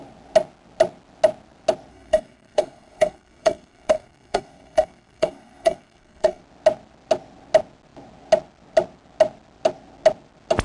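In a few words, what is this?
ticking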